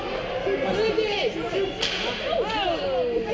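Overlapping shouts and calls from people at a youth ice hockey game, with a single sharp crack from the play about one and a half seconds in.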